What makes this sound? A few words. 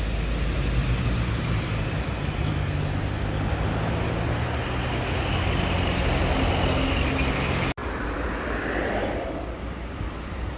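siren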